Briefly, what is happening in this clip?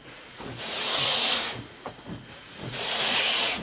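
D&RGW K-36 2-8-2 steam locomotive #488 starting away slowly with its cylinder cocks open.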